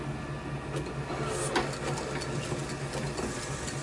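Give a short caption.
Small metal-turning lathe running with a steady hum.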